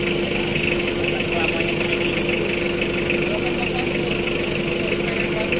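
Vehicle engine idling steadily, a constant hum with no revving.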